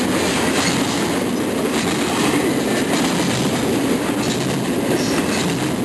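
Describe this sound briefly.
Double-stack intermodal container train's well cars rolling past close by: a loud, steady noise of steel wheels running on rail, with no horn.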